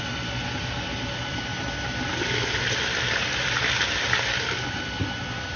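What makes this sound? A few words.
frying pan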